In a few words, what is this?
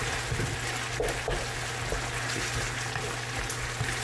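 frying pan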